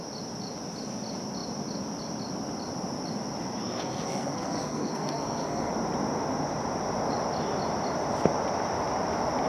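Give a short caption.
Insects (crickets) calling.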